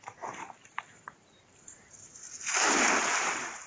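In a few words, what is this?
cast net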